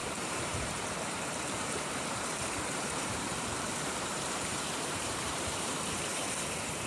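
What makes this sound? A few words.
river rapids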